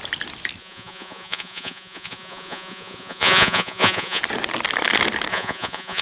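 Plastic vacuum-seal food bags crinkling as they are handled and slit open with a knife over an aluminium mess tin. It starts after about three quiet seconds and includes a sharp click about four seconds in.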